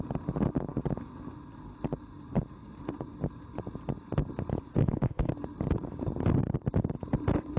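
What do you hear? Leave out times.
Bicycle rolling fast down a rough dirt and gravel road: a continual rattle and knocking from the bike and its mounted action camera jolting over the ruts and stones, over a rumble of tyres on gravel.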